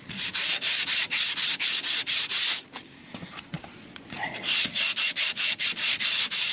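Sandpaper on a Stanley hand sanding block rubbed back and forth over hardened masonry filler on a concrete fence post, in quick even strokes of about four a second. The strokes stop for about a second and a half midway, then start again.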